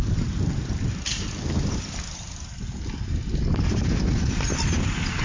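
Road bicycles rolling on a group ride, a low uneven rumble with a few sharp clicks.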